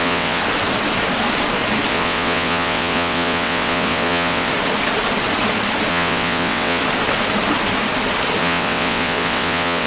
Streamlet (strong)
At the National Park of Germany. Normalized +6db.
water, strong-streamlet, water-flow, streamlet